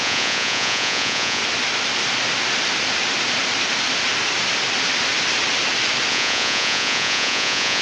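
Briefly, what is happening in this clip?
Heavy rain pouring down steadily on garden foliage, a continuous even hiss.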